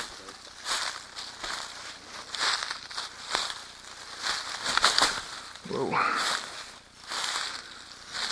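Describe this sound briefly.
Footsteps crunching and scuffing through dry leaf litter and low brush down a steep slope, with the plants rustling, in uneven steps.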